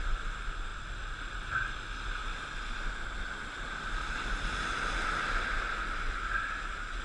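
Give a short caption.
Steady rush of moving river water around a wading angler, swelling and easing a little, with some wind on the microphone.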